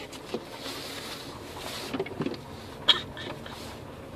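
Steady road and engine noise inside a slowly moving car, with a single sharp knock about two and a half seconds in.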